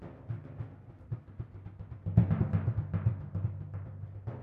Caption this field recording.
rumble of a few kettledrums that are standing in the ballet practice room in the Grand Theater. (sony d50)